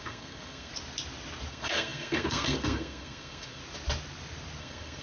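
A few light clicks and taps, several close together about one and a half to two and a half seconds in and one more, with a dull knock to it, about three and a half seconds in, over a low steady room hum.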